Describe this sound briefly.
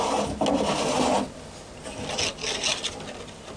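Large circuit cards sliding into the card guides of a Quantel HAL Express card cage: stretches of edges rubbing and scraping, with a couple of sharp clicks as a card is pushed home.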